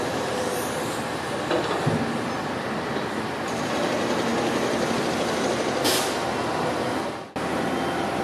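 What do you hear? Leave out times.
Construction site din of heavy diesel machinery running steadily.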